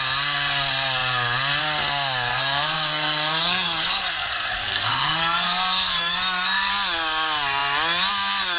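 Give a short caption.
Two-stroke chainsaw cutting through a poplar trunk, its engine pitch wavering as the chain bites in several long cuts and easing back between them.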